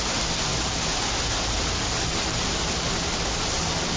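Diced bottle gourd cooking in oil in a pan, giving a steady, even hiss as its moisture steams off.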